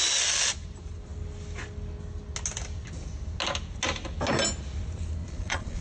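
Cordless electric ratchet running with a steady whine for about a second, then stopping. A few light metallic clicks and clinks follow as fuel-line fittings on a diesel engine are handled.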